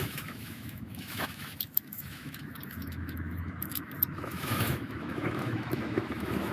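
Handling noise during a litter pick: footsteps on cobblestones and a plastic rubbish bag rustling, with a few sharp light clicks over a low steady rumble.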